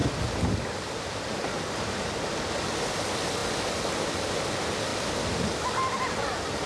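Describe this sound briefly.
Steady rushing of river water pouring over a rock ledge into a small rapid.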